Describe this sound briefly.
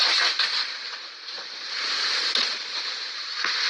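A few short, scattered knocks and clicks over a steady background hiss.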